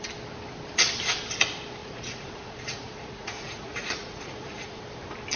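Eating sounds: a boiled shrimp being peeled by hand and bitten and chewed, heard as a scatter of short sharp clicks and smacks, about ten in all.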